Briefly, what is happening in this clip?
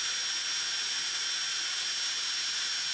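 Cordless drill turning a step drill bit through a golf cart's dashboard panel.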